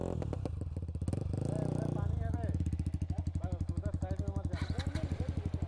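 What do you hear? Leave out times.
Motorcycle engines idling, with a steady rapid low pulse from the nearest bike.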